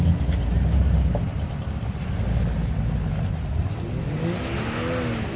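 Off-road Jeep engines working on a steep dirt hill climb: a heavy engine sound for the first second or so, then about four seconds in an engine revs up and drops back down.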